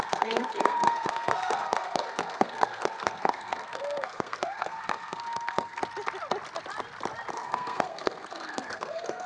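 Audience applauding: many hands clapping, with voices calling out among it. The clapping thins a little toward the end.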